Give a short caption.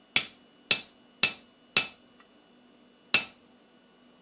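Hand hammer striking a steel hole punch driven into a hot steel hook blank over a bolster block, each blow a sharp metallic ring.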